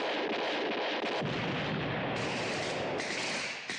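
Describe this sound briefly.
Sustained automatic gunfire in a film battle scene.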